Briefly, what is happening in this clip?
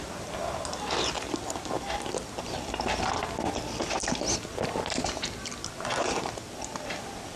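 Close-up eating of egg noodles: noodle strands slurped into the mouth in several short bursts, with wet chewing and light clicks in between.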